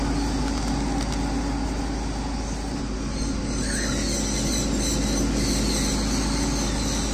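Loud, steady traffic noise with a running vehicle engine's hum.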